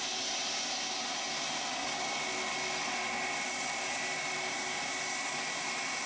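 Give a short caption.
Turkish Airlines Boeing 777-300ER's twin GE90 turbofans at takeoff thrust during the takeoff roll: a steady, loud jet roar with a high fan whine.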